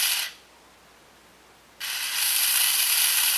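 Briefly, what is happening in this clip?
Power drill running in two long bursts while polishing a phacoemulsification needle tip in a cloth, a steady high motor whine.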